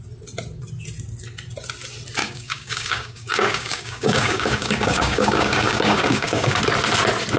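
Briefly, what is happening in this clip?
Dyed gym chalk crushed and crumbled between the fingers.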